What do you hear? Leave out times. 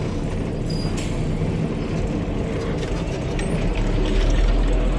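Water-tanker truck driving over a dirt track, heard from inside the cab: the engine runs steadily under constant rattling and clicking from the cab and loose fittings.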